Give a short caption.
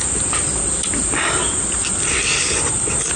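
A person tearing apart and chewing roasted whole frogs, with scattered short clicks and smacking sounds of eating. Behind it, a steady high-pitched drone of insects.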